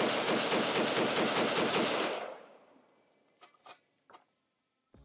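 Suppressed 7.62x39 CZ Bren 2 rifle fired in a fast string of shots lasting about two seconds, the echo trailing off after the last shot. A few light clicks follow.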